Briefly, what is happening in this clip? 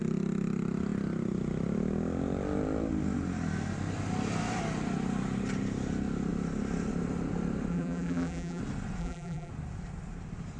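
Several Honda Grom 125 cc single-cylinder mini motorcycles riding in a group at low speed, the engines running steadily.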